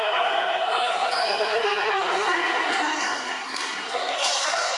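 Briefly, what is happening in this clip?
Indoor basketball game in play in a large, echoing gym hall: a ball dribbling, sneakers squeaking on the court floor, and players calling out.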